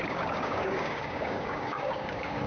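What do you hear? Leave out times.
Water slapping and splashing against a small aluminium boat's hull, with wind noise and scattered knocks.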